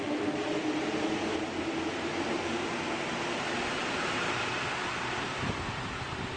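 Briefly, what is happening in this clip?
NS-93 rubber-tyred metro train accelerating away from the platform: its traction motors whine in several rising tones over the steady running noise of the cars.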